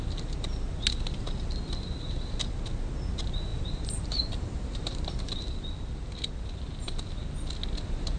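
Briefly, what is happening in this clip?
A wood pigeon pecking seed from a feeder dish makes scattered sharp clicks over a steady low rumble. Faint, brief bird chirps sound now and then in the background.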